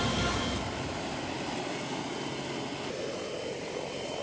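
Small helicopter running on the ground, a steady loud engine and rotor noise with a faint high whine. The deep rumble drops away about a second in.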